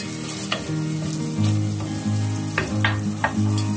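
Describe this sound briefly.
Thick lentil and tomato sauce sizzling and bubbling in an enameled cast-iron pot while butter is stirred in, with about a dozen sharp taps and scrapes of the stirring utensil against the pot.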